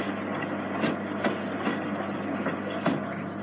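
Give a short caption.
Samsung eco bubble WW90J5456FX washing machine washing: the drum turning with sudsy water sloshing over a steady motor hum.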